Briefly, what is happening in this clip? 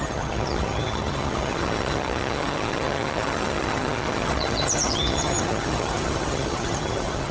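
Male blue rock thrush and meadow bunting singing.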